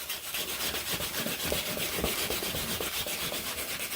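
Wooden burnishing slicker rubbed quickly back and forth along the dampened edge of a raw leather sheath: faint, fast rubbing strokes, friction burnishing that brings up a shine on the edge.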